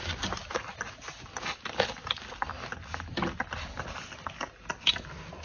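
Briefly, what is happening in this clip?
Month-old French bulldog puppies nursing from their mother: irregular small wet smacks, clicks and rustles as they suckle and shift about on puppy pads.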